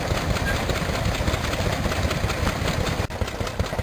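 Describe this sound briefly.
Vintage stationary engines running with a steady rapid knocking beat. First comes a small engine-driven generator set with a strong low hum and a steady high whine.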